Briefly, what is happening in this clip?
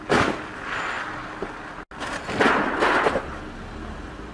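Car collision.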